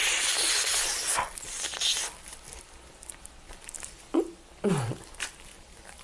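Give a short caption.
Close-miked eating of a sauced chicken wing: biting, tearing the meat off the bone and chewing.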